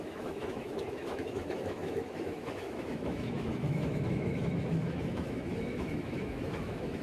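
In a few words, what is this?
steam train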